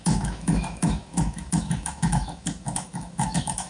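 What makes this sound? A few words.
lock pick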